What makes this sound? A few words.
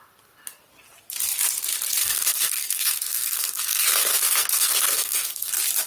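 plastic packaging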